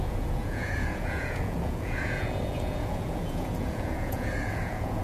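Crow cawing: three harsh caws in quick succession about half a second in, then one more near the end, over a steady low background rumble.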